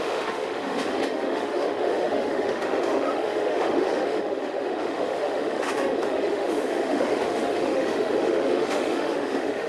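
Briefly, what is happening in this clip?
Passenger railway carriage running along the line, heard from inside: a steady rumble of wheels on the rails with occasional clicks from the track.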